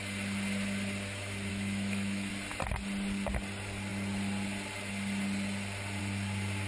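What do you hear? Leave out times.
Short Skyvan's twin turboprop engines droning inside the cabin.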